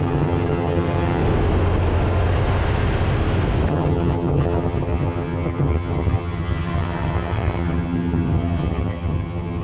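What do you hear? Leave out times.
Garbage truck's diesel engine running steadily.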